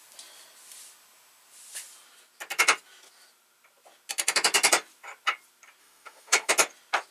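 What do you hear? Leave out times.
Workshop sounds in sequence: a brief spell of hacksaw cutting on a brass rod held in an Atlas lathe chuck.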